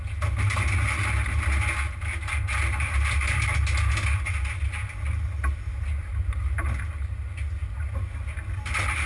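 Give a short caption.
Sport-fishing boat at sea: a steady low rumble.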